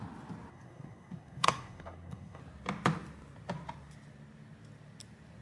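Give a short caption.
About a dozen scattered sharp clicks and light knocks on a laptop's plastic bottom case as its screws are put back in, with several of them in quick pairs.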